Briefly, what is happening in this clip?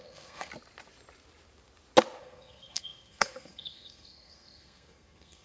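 Axe chopping notches into a log.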